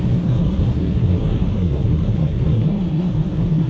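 Cabin noise inside a Mercedes-AMG CLA 45 slowing from about 240 to 200 km/h: a steady low drone from its turbocharged four-cylinder engine under heavy wind and road noise.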